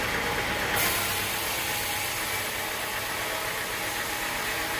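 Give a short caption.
Horizontal band sawmill running steadily with a constant hum.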